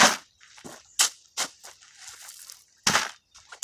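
Steel shovel scraping and biting into crushed stone, with stones clattering into a plastic bucket: a string of sharp gritty crunches, the loudest about a quarter second in and again about three seconds in.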